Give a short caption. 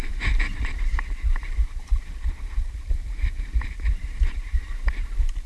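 Wind buffeting an action camera's microphone at sea: a loud, uneven low rumble, with a few sharp clicks on top.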